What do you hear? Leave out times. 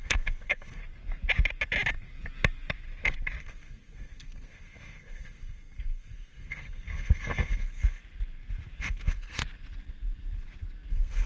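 Dirt bike engine running and revving, mixed with heavy wind buffeting and knocks on a bike-mounted camera.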